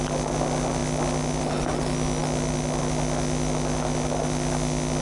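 Steady electrical mains hum from the sound system, with a few faint clicks.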